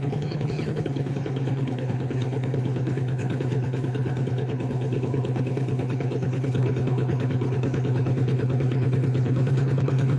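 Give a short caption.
Radio-controlled model fishing boat's engine running steadily, heard up close from its deck: a fast, even pulsing over a low hum that slowly grows louder.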